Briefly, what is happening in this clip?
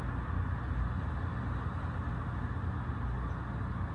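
Steady low rumble of a city street heard from high above, with a light rail train passing below; no single sound stands out.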